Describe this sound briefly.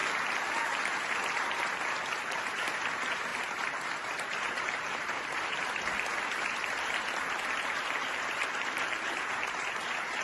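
Audience applauding: a few scattered claps in near silence.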